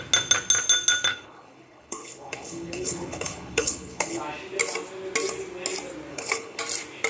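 A metal spoon clinking and scraping against a stainless steel bowl. It opens with a fast run of ringing metallic taps lasting about a second, then after a short pause come irregular scrapes and knocks as icing is cleared from the bowl.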